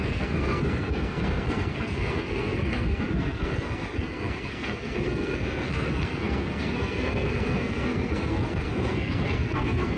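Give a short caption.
Coal hopper wagons rolling past with a steady rumble and the clickety-clack of wheels over rail joints.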